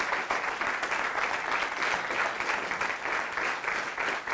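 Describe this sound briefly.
Audience applauding: many people clapping steadily after a talk.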